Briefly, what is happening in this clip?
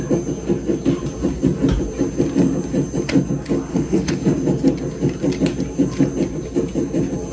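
Model railway locomotive running, a steady rapid mechanical pulsing with a few light clicks.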